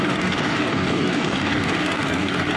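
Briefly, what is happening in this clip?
Kubota ZT140 single-cylinder diesel engine of a two-wheel walking tractor running steadily under load, pulling a loaded rice trailer through deep mud.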